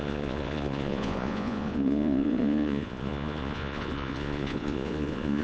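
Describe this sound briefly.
Dirt bike engine revving up and down again and again as the throttle is worked.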